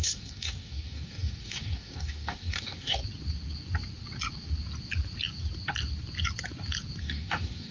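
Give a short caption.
A person eating kuy teav (Khmer rice noodle soup) up close: wet chewing and slurping of noodles, heard as many short smacks and clicks in an irregular run.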